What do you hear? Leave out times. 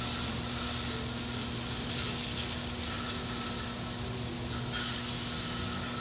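Steady hiss over a low, constant hum, with no distinct events.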